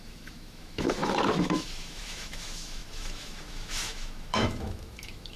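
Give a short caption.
Irregular knocks and clatter.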